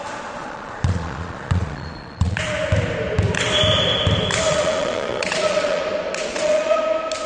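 A volleyball bounced repeatedly on a wooden sports-hall floor: a run of thuds, two or three a second, from about a second in until halfway through. A drawn-out high tone comes in over the thuds from about two and a half seconds in.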